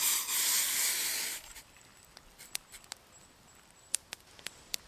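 Hot water poured from a camping pot into a metal mug, a rushing pour lasting about a second and a half, then a few faint clicks and taps.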